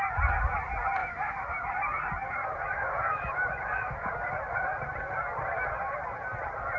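A large mixed flock of Canada geese and cackling geese calling: a faint, continuous chorus of many overlapping honks and cackles as the flock flies in and feeds.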